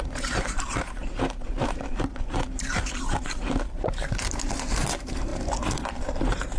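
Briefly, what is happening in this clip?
Powdery blue-tinted crushed ice being bitten and chewed from a glass bowl: a dense, steady run of crisp crunches and crackles.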